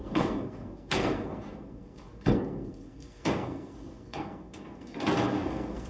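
Mesh front screen of a vent-free propane fireplace pushed and rattled by hand: a series of sharp clatters, about one a second, each trailing off quickly.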